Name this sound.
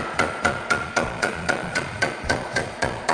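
hammer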